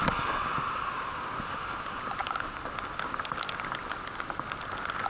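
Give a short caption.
Raindrops ticking irregularly on a waterproof camera case over a steady, muffled hiss from riding a bicycle on wet streets.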